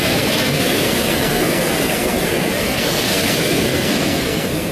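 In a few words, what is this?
ocean waves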